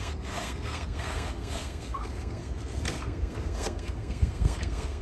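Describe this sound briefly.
Cloth rag rubbing and wiping round the inside of a ship's air horn's brass housing in short, irregular strokes, scrubbing out grime.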